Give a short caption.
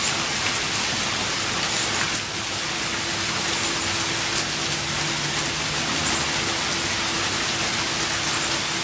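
Steady rain, an even hiss of falling drops, with a faint steady hum underneath.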